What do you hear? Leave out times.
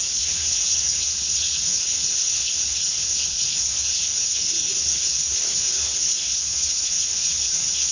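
Aluminium stovetop pressure cooker hissing steadily as steam escapes at its valve while it cooks under pressure.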